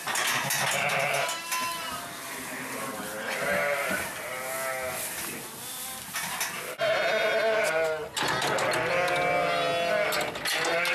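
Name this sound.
sheep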